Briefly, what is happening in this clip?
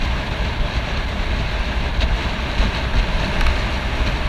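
Road bicycle riding at speed on rough, cracked asphalt: a steady rumble of tyre, road and wind noise with a light rattle.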